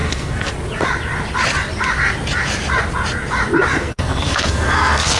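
Crows cawing and other birds calling, short repeated calls. A few short knocks come as bricks are set on the ground, the loudest about three and a half seconds in.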